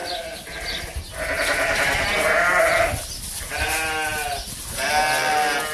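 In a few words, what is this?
sheep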